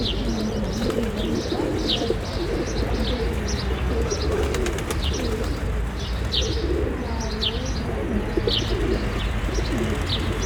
Maribor, Hitra Cesta - pidgeons and bells
hundred pidgeons on a concrete structure above the road, which disappears into a tunnel here.
(tech: SD702, Audio Technica BP4025)